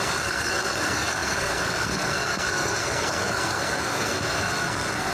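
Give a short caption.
Powered roller and belt conveyors running.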